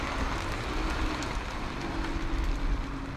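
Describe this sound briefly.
Car engine and road noise.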